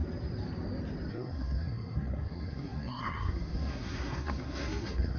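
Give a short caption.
Outdoor ambience.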